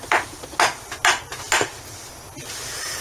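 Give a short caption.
Hammer knocking repeatedly on the cast case of a Peerless MST transaxle.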